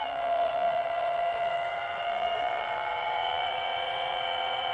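Model aircraft motor running with a steady whine. Its pitch falls back from a brief high swoop at the start, then holds nearly level.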